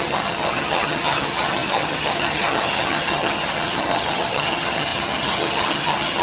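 Steady machine hum and whir from an Amada YAG laser welding robot cell while the robot arm moves the welding head over the work.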